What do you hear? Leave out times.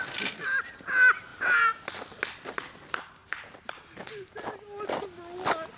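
Footsteps crunching through snow as irregular sharp crunches, with people's voices calling out.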